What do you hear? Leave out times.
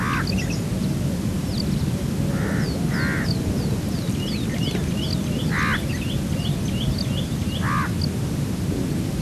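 Calls of several wetland birds.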